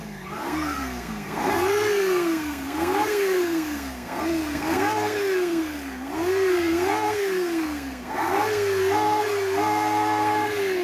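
Kawasaki Ninja sport bike engine free-revved while parked, its throttle blipped up and falling back about eight times. Near the end it is held high for a couple of seconds.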